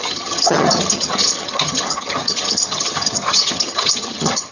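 Oiled squash and pumpkin seeds being stirred with a spatula in a stainless steel bowl: a steady scraping rattle made of many small clicks, with one louder clunk just under a second in.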